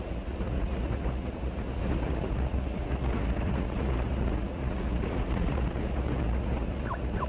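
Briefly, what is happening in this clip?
Wind buffeting the microphone over motorcycle road noise on a moving escort bike.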